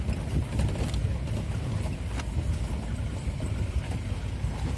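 Open safari jeep driving along a jungle dirt track: a steady low engine and road rumble, with a few short knocks and rattles from the vehicle jolting.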